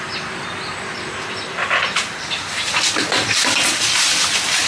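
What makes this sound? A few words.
pipe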